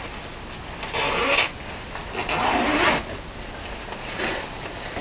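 Tent fabric rustling and swishing as it is lifted and handled: two louder swishes, then a smaller one near the end.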